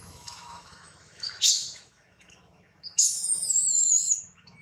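Baby macaque giving high-pitched squealing cries: a short sharp one about one and a half seconds in, then a longer wavering one from about three seconds in.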